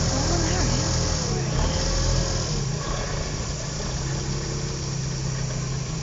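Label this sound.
diesel locomotive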